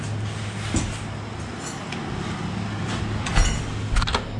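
A door being handled, with a few knocks and clicks, the loudest about three and a half seconds in, over the steady low hum of running mechanical-room equipment.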